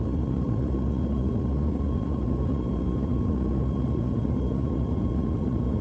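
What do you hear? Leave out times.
Jet airliner cabin noise in the climb after takeoff.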